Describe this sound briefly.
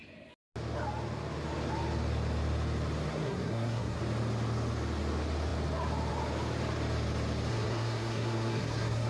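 Tractor engine running with a steady low drone, loud and close.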